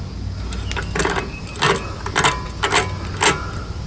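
A screwdriver clicks and taps against the ratchet starter clutch of an old Briggs & Stratton engine while its small ball bearings are pushed into place, about five sharp metal clicks in two and a half seconds.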